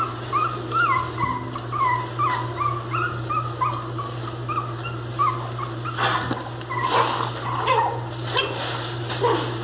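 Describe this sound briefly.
Miniature pinscher whimpering.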